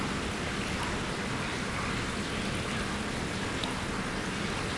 Silent Valley tunnel
Water Drops recording
Newry and Mourne, UK, 25 April 2010